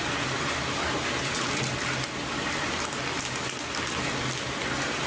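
Chicken pieces frying in a hot pan, giving a steady sizzle.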